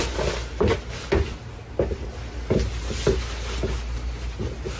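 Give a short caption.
Coats rustling as they are pulled off wall hooks, with about seven light knocks at uneven intervals.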